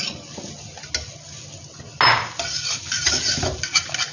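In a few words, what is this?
spoon stirring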